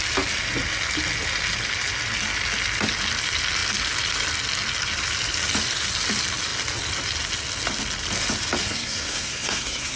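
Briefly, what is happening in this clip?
Eggplant omelette sizzling steadily in hot oil in a small rectangular frying pan. Scattered small clicks.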